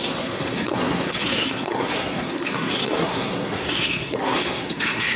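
Indoor tennis arena ambience between points: a steady crowd murmur with scattered footsteps and short knocks, and a few brief high squeaks.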